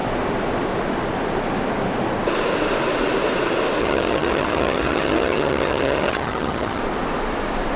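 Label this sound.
creek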